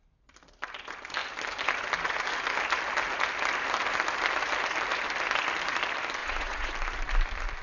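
A short near-silent pause, then a concert audience bursts into applause about half a second in. The clapping stays steady after that.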